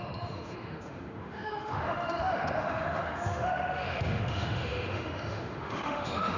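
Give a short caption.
Live game sound of a high school basketball game in a gym: the ball bouncing on the hardwood, sneakers squeaking in short chirps, and voices of players and spectators echoing in the hall.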